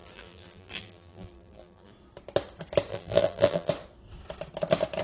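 Nearly empty olive oil bottle held upside down over a bowl, glugging in quick irregular pulses as the last of the oil runs out, starting a little over two seconds in.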